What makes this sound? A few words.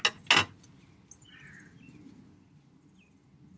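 scissors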